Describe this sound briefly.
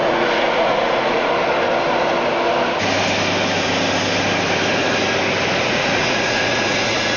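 Diesel power car of a High Speed Train running and pulling out.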